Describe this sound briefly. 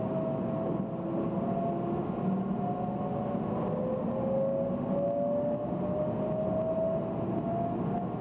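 Inside an electric commuter train pulling out of a station.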